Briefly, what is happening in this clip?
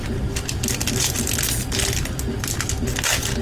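Plastic trading-card pack wrapper crinkling and tearing as it is opened by hand.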